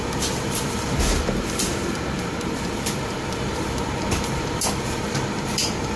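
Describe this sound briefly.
Black+Decker air fryer running after being set for 30 minutes, its fan giving a steady whir and hum as it heats. A few sharp clicks and a low thump stand out over it.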